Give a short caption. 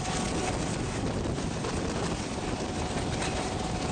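Passenger train running at speed, heard from an open coach door: a steady rush of wheel and rail noise with clattering over the rail joints.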